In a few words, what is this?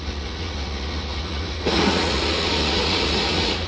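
machinery noise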